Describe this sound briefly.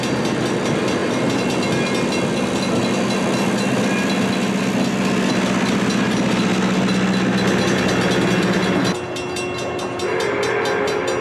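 Passenger cars of a steam excursion train rolling through a grade crossing, wheels clattering over the rails while the crossing bell rings.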